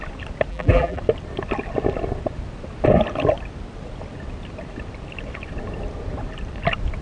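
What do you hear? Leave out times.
Water sloshing and gurgling around a snorkeler's GoPro camera in irregular bursts.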